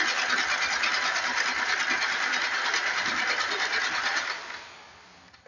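Domestic electric sewing machine stitching a straight seam at a steady fast rate, then winding down and stopping about four and a half seconds in.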